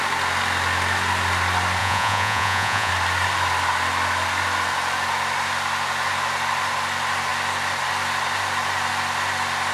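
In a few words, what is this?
motorcycle engine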